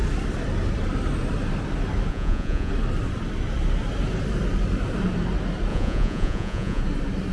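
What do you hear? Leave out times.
City street traffic ambience: a steady, low rumble of passing vehicles.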